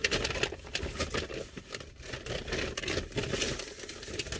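Close, uneven rustling and crinkling with small rattles and scrapes, things being handled near the microphone.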